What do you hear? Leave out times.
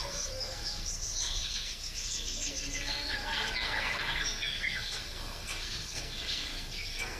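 Many small birds chirping and trilling together in a morning chorus, with short quick calls overlapping throughout. A steady low rumble runs beneath.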